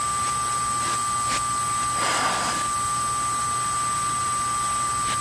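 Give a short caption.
Steady hiss of a noisy broadcast line with a constant high whine and a low hum under it, heard in a pause between words.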